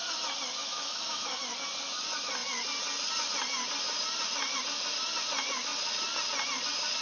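A 1995 Mercedes E320's inline-six engine being cranked over by the starter motor, steady and even, without firing. This is the no-start that followed the engine overheating and spraying oil. A sharp click as the starter engages opens the sound.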